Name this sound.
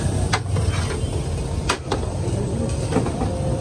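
spoon on pot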